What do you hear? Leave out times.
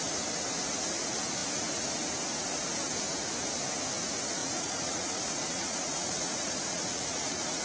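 Steady rushing of water pouring through a dam's open spillway gates, an even, unbroken roar.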